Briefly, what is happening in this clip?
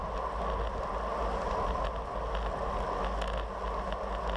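Steady wind rush and tyre-on-road noise from a bike-mounted action camera riding in a pack of road bicycles, with a heavy low rumble of wind on the microphone and frequent small clicks and rattles from the bike and camera mount.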